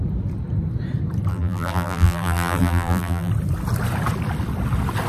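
Pool water splashing under a swimmer's breaststroke, starting about two seconds in, over a steady low rumble of wind on the microphone.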